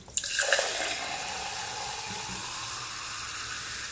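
Carbonated SodaStream cola poured into a glass and fizzing: a hiss that is strongest in the first second and then settles into a faint, steady fizz as the foam sits.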